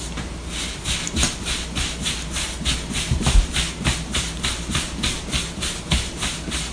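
Hands shaping a ball of sourdough dough on a floured wooden board: a quick, even run of soft rubbing and dragging strokes, with one low thump about three and a half seconds in. A steady low hum sits underneath.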